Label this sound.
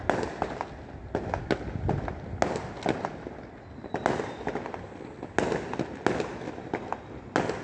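fireworks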